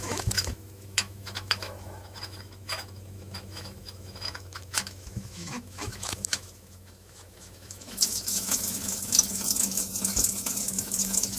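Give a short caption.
Small clicks and taps as the drain plug in the side of a Volvo Penta AQ211A's cast engine block is worked loose by hand.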